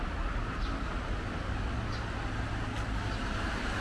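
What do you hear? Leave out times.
Street ambience: a steady low traffic hum.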